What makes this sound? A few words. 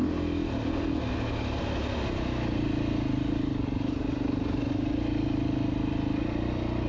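dirt bike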